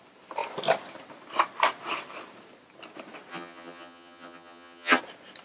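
Cardboard webcam box being pulled open by hand: irregular crinkles, scrapes and light taps of the paperboard flaps and inner packaging, with a sharper snap about five seconds in and another near the end.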